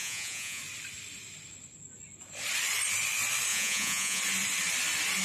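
Handheld electric rotary grinder grinding a metal motorcycle engine part. Its high whine fades away over the first two seconds and nearly stops, then comes back up abruptly about two and a half seconds in and keeps grinding, its pitch dipping and rising with the load.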